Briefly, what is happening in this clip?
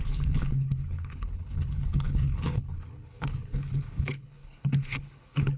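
Handling noise on a bike-mounted action camera.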